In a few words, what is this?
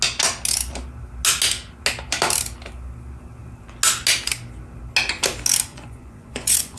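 torque wrench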